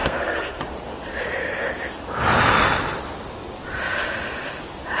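A walker breathing hard close to the microphone: about five breaths roughly a second apart, the one in the middle the loudest.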